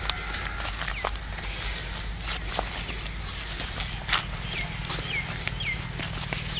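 Footsteps on dry crop stubble, short irregular crunches and clicks, over a steady low rumble. Bird chirps, short and falling in pitch, come in a few times past the middle and then as a quick run of them near the end.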